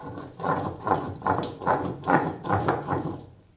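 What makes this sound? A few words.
grinding stone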